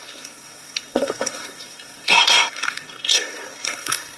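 Metal tongs clattering against a metal pan and pot while fried food is lifted out and set down: a handful of sharp clinks, the loudest about two and a half seconds in, some ringing briefly.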